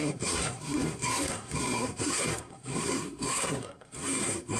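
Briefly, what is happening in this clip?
Disposable Bahco handsaw ripping along the grain of a timber board.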